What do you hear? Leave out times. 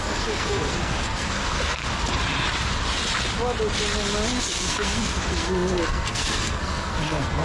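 Outdoor market ambience: faint voices of people talking at a distance over a steady low rumble, with a few light clicks scattered through.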